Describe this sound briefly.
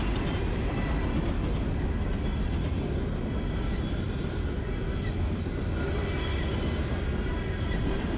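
Freight train of covered hoppers and tank cars rolling past, a steady rumble of steel wheels on rail.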